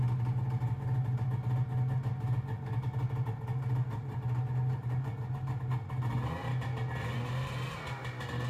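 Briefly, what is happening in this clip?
Snowmobile engine idling steadily, still running because its kill switch has stopped working.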